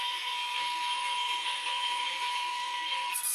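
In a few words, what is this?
angle grinder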